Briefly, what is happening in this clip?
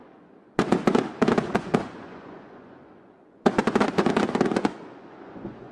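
Aerial firework shells bursting in salvos.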